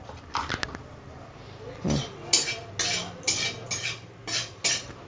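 Metal spatula scraping around an aluminium kadai as whole cumin and cinnamon are tempered in oil: one scrape about half a second in, then a steady run of scrapes, about two a second, through the second half.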